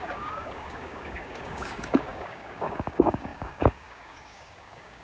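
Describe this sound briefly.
A few sharp knocks and clicks over faint outdoor background.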